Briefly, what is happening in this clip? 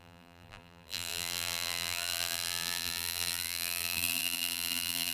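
Cordless drill pre-drilling a screw hole through the back panel of a wall cabinet.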